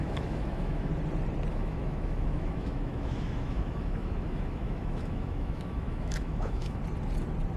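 Steady low rumble of outdoor city ambience, with a few light clicks scattered through it.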